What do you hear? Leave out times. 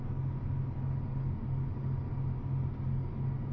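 John Deere 8270R tractor engine running steadily under load, heard from inside the cab. After a cut, the tractor runs on behind the hitch, with a few sharp metal clinks as the chisel plough is coupled to the three-point linkage.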